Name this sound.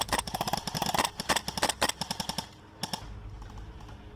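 airsoft gun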